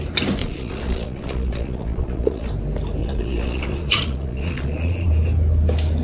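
A person eating a Chipotle chicken burrito bowl: chewing, with a few sharp clicks of a metal fork. The loudest click comes about three and a half seconds in, as the forkful reaches the mouth. A faint low hum runs underneath.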